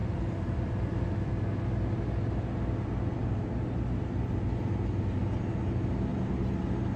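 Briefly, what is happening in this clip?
Caterpillar D9T bulldozer's diesel engine running steadily.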